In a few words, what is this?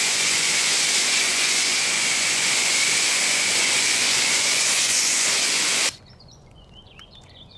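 pressure washer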